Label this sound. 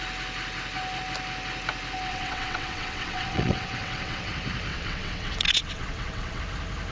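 diesel engine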